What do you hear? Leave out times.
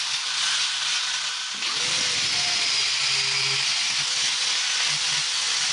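Angle grinder fitted with a sanding disc running at a steady high whine while sanding a wooden axe handle.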